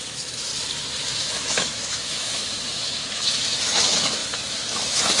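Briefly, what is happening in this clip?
Tyres of a 2014 Toyota 4Runner crunching over loose rocks and dirt as it crawls along a rocky trail.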